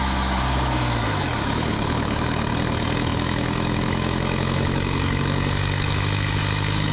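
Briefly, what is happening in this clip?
Cummins 4BT 3.9-litre turbo-diesel four-cylinder pulling the truck along the road.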